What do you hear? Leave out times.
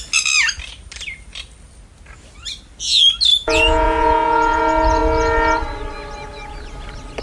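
Birds chirping.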